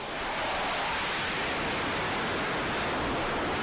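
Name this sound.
jet engine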